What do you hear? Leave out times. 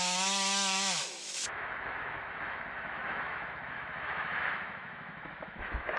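Stihl chainsaw running flat out at a steady high pitch.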